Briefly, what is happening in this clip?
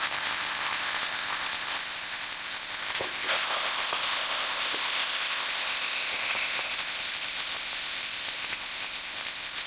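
Grass-fed Angus beef steak searing in a hot enamelled cast-iron pan: a steady fat sizzle with scattered crackles and pops.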